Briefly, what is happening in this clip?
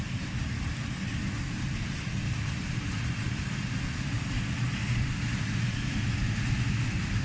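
Train at a station making a steady, loud low rumble.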